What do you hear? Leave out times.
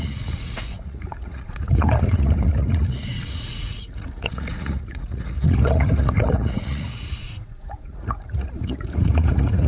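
Scuba regulator breathing underwater: about six breaths, each a short hiss of inhaled air through the regulator and a low bubbling rumble of exhaled air venting into the water.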